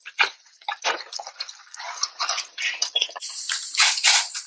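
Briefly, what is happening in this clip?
Pepper grinder twisted over eggs frying in a pan: irregular light crackles and sizzle.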